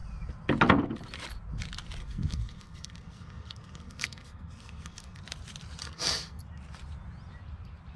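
A wooden knock about a second in, as a piece of wood is handled on the workbench, then small clicks and crinkles of a carded plastic package of hanger bolts being handled and opened, with a short scratchy rasp near the end.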